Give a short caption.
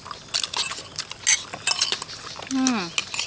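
Metal spoons and forks clinking and scraping against plates and stainless steel serving trays, many short irregular clicks.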